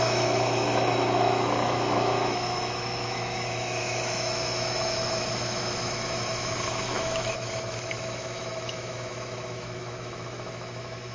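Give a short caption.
Laboratory overhead mixer's electric motor running steadily, its shaft and impeller stirring liquid in a stainless steel pot, with a constant hum and whine.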